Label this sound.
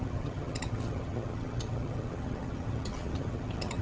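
computer keyboard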